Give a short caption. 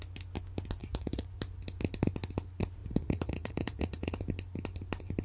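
Fingernails tapping and clicking rapidly on a small hard object held right against the microphone, an ASMR tapping trigger.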